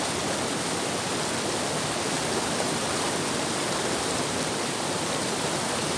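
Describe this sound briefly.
River water flowing: a steady, even rush with a bright hiss, unchanging throughout.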